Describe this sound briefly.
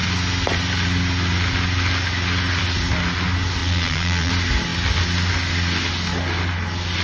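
A steady engine drone, a low hum with several even tones, runs throughout.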